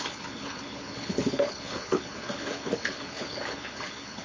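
Handling sounds from items being set down and picked up: a few light knocks and clicks, the sharpest about one and a half seconds in, with a soft rustle just before it. A faint steady high-pitched hum runs underneath.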